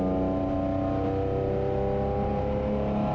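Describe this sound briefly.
Holden HQ race car's engine, heard from inside the car, running hard under load with the revs climbing slowly and steadily through a long pull in one gear.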